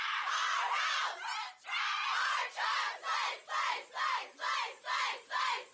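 A group of teenage girls screaming and shouting together, then breaking into a rhythmic chant of short shouts, a little over two a second.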